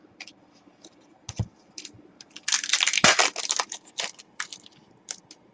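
Foil trading-card pack crinkling and tearing open, a dense burst of crackling about halfway through with one sharp snap. Light clicks of cards being handled come before and after it.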